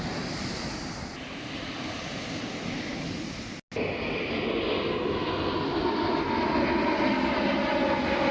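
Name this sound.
airplane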